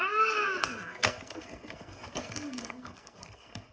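A short vocal call near the start, gliding up and then down in pitch, followed by light clicks and knocks of plastic toy-leash pieces being handled.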